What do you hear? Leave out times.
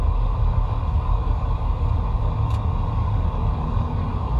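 Boeing 727 flight-deck noise in low-level flight: a steady, deep rumble of airflow and the jet engines, with no break.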